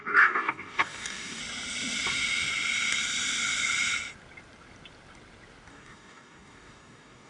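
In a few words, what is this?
scuba regulator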